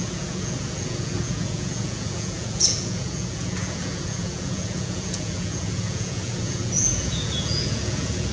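Steady low rumbling background noise, with a sharp click about two and a half seconds in and a few brief high chirps near the end.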